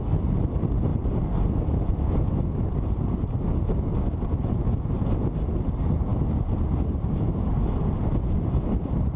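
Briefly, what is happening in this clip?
Steady low wind rumble and road noise from a car driving at speed, picked up by a GoPro Hero 3+ mounted on the car's hood with its microphone out in the airflow.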